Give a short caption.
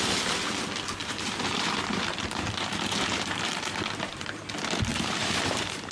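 Packaging crinkling and rustling as bagged fish are handled and lifted out of a shipping box.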